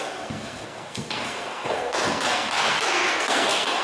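Footsteps of several young children running and stepping onto a hard tiled floor: a quick, uneven series of thumps and taps that picks up about a second in.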